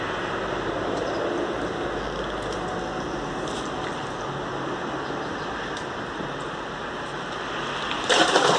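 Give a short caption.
Wooden-framed hand net being swept through the shallow water of a small fish tank.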